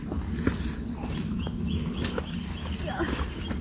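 Footsteps crunching and twigs snapping on dry leaf litter, in scattered sharp clicks. From about the middle on, a small animal repeats a short high chirp about four times a second.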